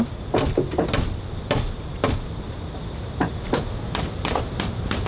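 A tool striking wood in a run of sharp, irregular knocks, about a dozen in all, with a pause of about a second midway.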